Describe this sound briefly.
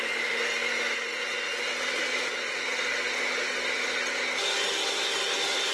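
Electric hand mixer running with its wire beaters in a glass bowl, whisking eggs and sugar into a froth.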